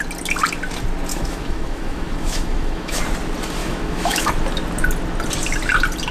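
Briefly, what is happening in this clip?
Water dripping and splashing as a soaked waterproof glove is squeezed and moved in a bowl of water, with droplets plinking back into it in scattered bunches. A steady low hum runs underneath.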